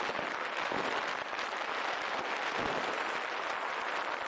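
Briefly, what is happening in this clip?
Steady rushing and rattling of a bicycle descending a rough mountain track: tyre and frame noise mixed with wind on the camera microphone, with a few short knocks from bumps.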